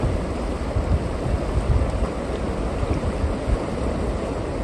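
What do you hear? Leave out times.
Steady rush of river rapids.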